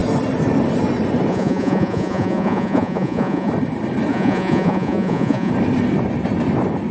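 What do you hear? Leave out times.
Steel wheels of a hand-pushed railway inspection trolley rolling along the rails.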